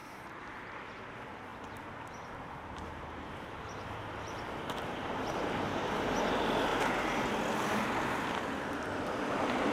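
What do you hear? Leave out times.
Road traffic: cars passing along a town street.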